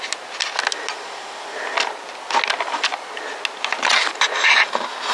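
Handling noise from a camera being picked up and repositioned: a short rustle at the start, then scattered clicks, small knocks and soft rustling. The bandsaw is not running.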